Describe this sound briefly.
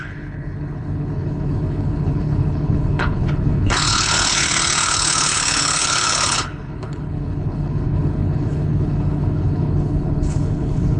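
Tractor diesel engine idling steadily.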